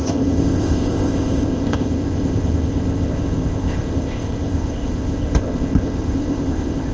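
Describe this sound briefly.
Flathead screwdriver prying and scraping at the glued plastic seam of a sealed laptop power adapter case.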